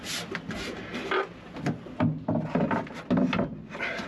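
Victron MultiPlus-II inverter casing scraping and knocking against its wall bracket and plywood backboard as it is hung in place: a series of irregular rubs and clicks.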